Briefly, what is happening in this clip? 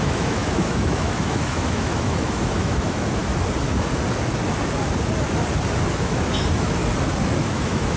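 Muddy floodwater rushing past in a fast, churning torrent: a steady, loud wash of water noise, heaviest in the low end.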